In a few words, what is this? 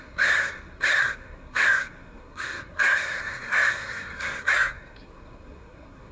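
crow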